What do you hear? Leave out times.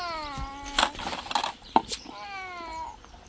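Two high animal cries, each falling in pitch.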